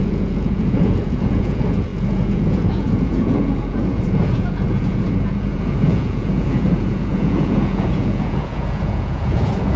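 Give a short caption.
Running noise of the Argo Wilis express heard from inside a moving passenger coach: a steady low rumble of the wheels on the rails, with a faint steady hum and occasional light rattles.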